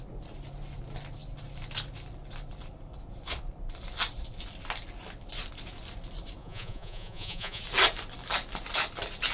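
Foil trading-card pack wrapper crinkling and crackling as it is handled and torn open and the cards are pulled out. The crackles are scattered at first and come thickest in a run about two-thirds of the way in.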